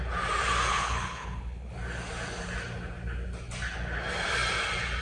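A man breathing hard through exercise reps: three long breaths, each about a second and a half, over a steady low hum.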